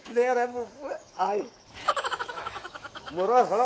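A person's voice making loud, wordless, wavering cries, with a fast rattling stretch about two seconds in.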